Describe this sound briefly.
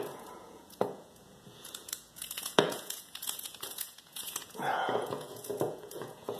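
Small wire cutters biting into the steel strands of a Kryptonite braided-steel cable bike lock.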